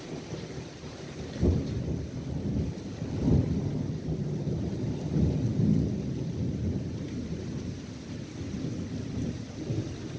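Thunder during a rainstorm: sharp claps about one and a half and three and a half seconds in that roll on as a long low rumble and die away near the end, with rain falling steadily underneath.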